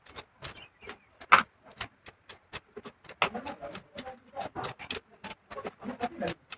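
Knife chopping green chillies on a cutting board: faint, irregular sharp taps, a few a second.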